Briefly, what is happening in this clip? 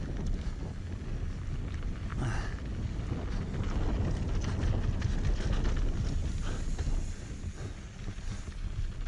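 Mountain bike riding fast down a rocky dirt trail: wind buffeting the camera microphone over tyres rolling on dirt, with frequent knocks and rattles from the bike over rocks and roots.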